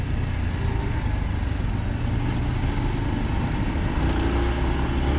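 Motorcycle riding in city traffic: its engine running steadily under constant wind and road noise, the engine note rising slightly in the last couple of seconds as it gathers speed.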